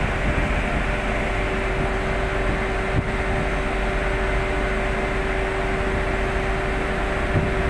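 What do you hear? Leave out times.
Ship's machinery running with a steady, unchanging drone and a constant hum.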